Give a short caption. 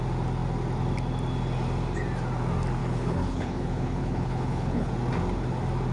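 JCB 3DX backhoe loader's diesel engine running steadily while the backhoe digs.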